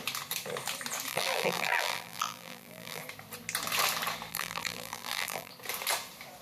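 A man's wordless vocal reaction to a very sour gummy candy: a loud strained groan about one and a half seconds in, then quieter grunts and breaths.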